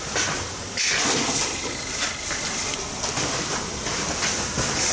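Hands handling loose parts on a workbench: one sharp click about a second in, then faint small taps and rustles.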